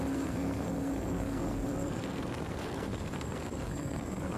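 High-performance catamaran's engines running flat out at speed, with wind rushing over the microphone. The steady engine tone fades under the wind noise after about two seconds.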